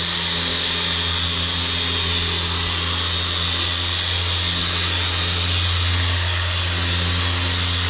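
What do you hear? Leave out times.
Electric machine polisher starts up and runs steadily, buffing polish into a jet ski's hull, with a strong low hum.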